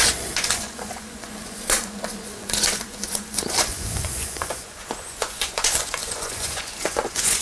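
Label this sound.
shrink wrap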